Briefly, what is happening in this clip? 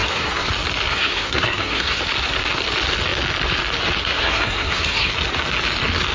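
Riding a bicycle along a paved path: a steady crackling hiss of tyres and wind, with gusts rumbling on the microphone and a few sharp clicks.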